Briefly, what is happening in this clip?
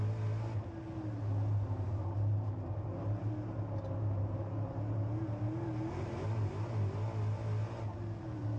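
Dirt late model's Chevrolet 604 small-block crate V8 at racing speed, heard from inside the cockpit.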